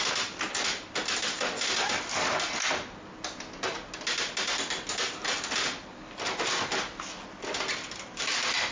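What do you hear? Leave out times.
Plastic parts of an HP LaserJet P3005 laser printer being handled.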